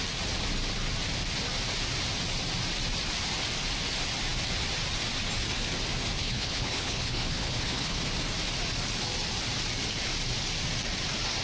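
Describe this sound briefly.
Heavy rain mixed with hailstones falling on a flat concrete rooftop and the water pooled on it, a steady loud hiss and patter.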